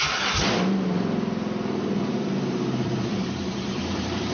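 GM 5.3-litre LS V8 running through open headers, loud. It starts abruptly, its revs rise briefly about half a second in, then it runs steadily.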